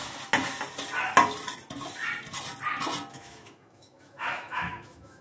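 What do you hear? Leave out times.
Stainless steel pot and bowl being handled while ragi vermicelli is added to soaking water, with uneven splashing and a few sharp metal knocks.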